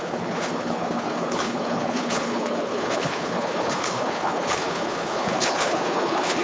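Footsteps crunching on loose decorative gravel at a walking pace, about one step a second, over a steady mechanical hum.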